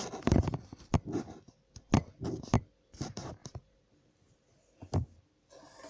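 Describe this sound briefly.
Handling noise close to the microphone as the camera is moved and set down on a table.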